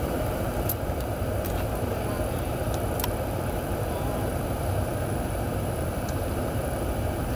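Steady rumble and hiss of a car's interior with the engine running, with a few faint ticks.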